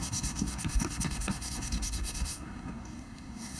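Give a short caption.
Fingers and palm rubbing the matte black tube of a rifle scope, a faint dry swishing, to buff out scratches in the finish.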